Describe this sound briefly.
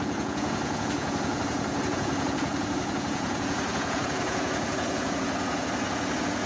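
Two-wheel tractor engine running steadily, driving a homemade rice huller as it mills rice.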